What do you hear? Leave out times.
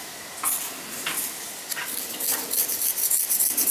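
Long fingernails scratching through hair against the scalp, dislodging dandruff flakes: runs of quick, crisp scratching strokes, with a few sharper knocks.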